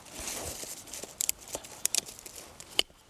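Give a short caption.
Wooden baton striking the spine of a Condor Kephart knife, driving the blade down through a stick to split it: a string of sharp knocks at irregular intervals.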